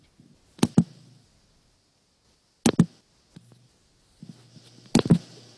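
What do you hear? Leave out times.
Computer mouse clicking close to the microphone.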